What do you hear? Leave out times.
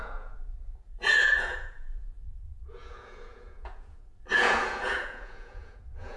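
A person breathing hard.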